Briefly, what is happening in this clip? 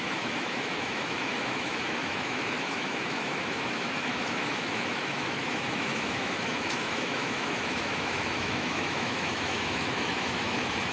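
Heavy rain pouring steadily onto pavement and standing water: an even, unbroken hiss.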